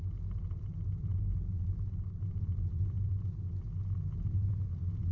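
Steady low rumble of tyres and road noise inside the cabin of a moving Tesla Model Y, an electric car with no engine note, on a wet road.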